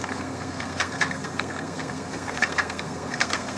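Spinning wheel being treadled during short-draw spinning: quiet, irregular light clicks over a faint steady hum.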